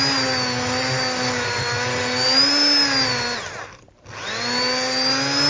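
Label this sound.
immersion blender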